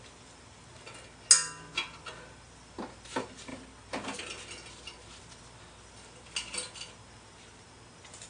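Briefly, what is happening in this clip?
Metal suspension parts and hand tools clinking and clanking irregularly while a coilover and its brake line bracket are fitted at a car's front wheel hub, with a few sharper knocks spread through.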